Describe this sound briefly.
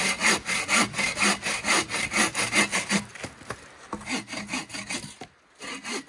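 Firewood being cut with a hand saw: quick, even back-and-forth strokes in several runs with short pauses between them.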